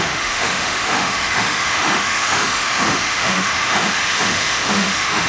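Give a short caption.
USATC S160 2-8-0 steam locomotive working slowly with its cylinder drain cocks open: a steady hiss of steam with regular pulses.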